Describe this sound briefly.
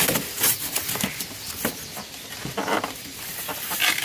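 Cardboard box being opened by hand: flaps pulled and torn open, with cardboard scraping and rustling and scattered knocks.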